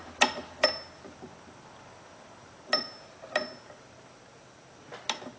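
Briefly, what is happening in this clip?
Small steel tools and lathe parts being handled: sharp metallic clicks and clinks in small groups of two or three, several with a brief high ring.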